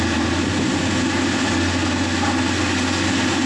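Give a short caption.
Diesel engine of a Demag H95 hydraulic excavator running steadily under load through a digging and loading cycle.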